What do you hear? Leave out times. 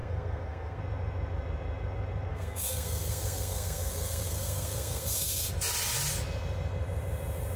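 Diesel locomotive engine running with a steady low rumble.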